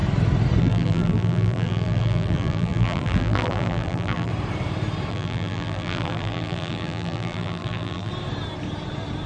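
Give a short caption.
Road traffic crossing a railway level crossing.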